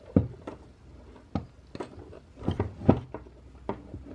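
Handling noise: a microphone body and a black plastic clamp knocking and clicking against each other and the workbench as the mic is set into the clamp. About eight irregular sharp clicks and knocks, the loudest about half a second in and about three seconds in.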